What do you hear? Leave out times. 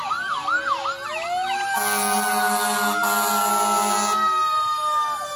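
Fire truck sirens passing close by.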